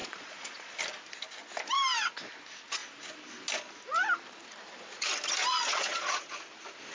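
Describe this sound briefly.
Clanking and rattling of a galvanised steel cattle crush as its side gate is worked open to let a calf out, with a few short, high-pitched squeals among the knocks.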